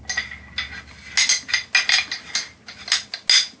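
Light irregular clicks and taps of two whistles being handled and knocked against each other as they are lined up side by side, with one sharper click about three and a half seconds in.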